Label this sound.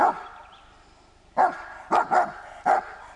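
dog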